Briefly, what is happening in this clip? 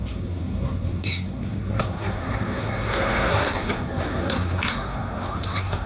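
Close-up chewing and mouth sounds of a person eating a sayur rebung (young bamboo shoot) meal, with a metal spoon clicking against the glass bowl many times.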